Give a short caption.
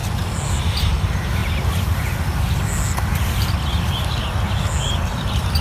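Steady low wind rumble on the microphone.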